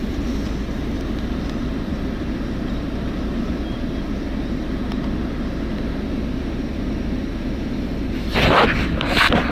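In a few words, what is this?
vehicle engine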